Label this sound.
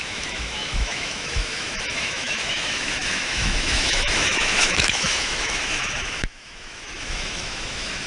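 creek rapids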